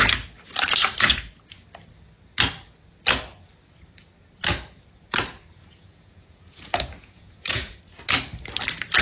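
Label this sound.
slime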